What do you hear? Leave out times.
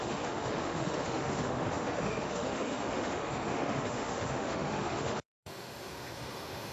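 Steady rushing hiss and roar of a glass-bottle forming machine line making red-hot bottles.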